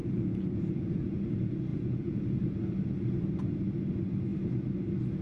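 Steady low roar of engine and airflow noise heard inside the cabin of a Boeing 737-800 with its CFM56-7B engines, descending on approach with the flaps extended.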